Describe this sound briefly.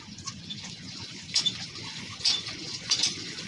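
Hand mixing rice and curry on a metal plate while eating: scattered sharp clicks and light scrapes.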